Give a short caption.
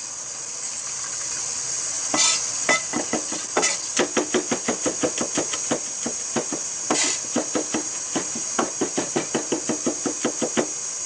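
Kitchen knife mincing garlic on a wooden cutting board: quick, even chopping knocks in long runs, broken a few times by louder scrapes of the blade gathering the mince together.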